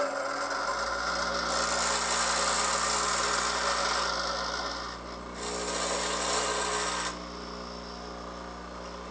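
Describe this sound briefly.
Ryobi 8-inch bench grinder starting up.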